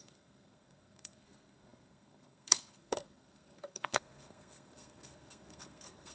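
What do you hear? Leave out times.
Hard 3D-printed PETG plastic parts and a glue bottle being handled.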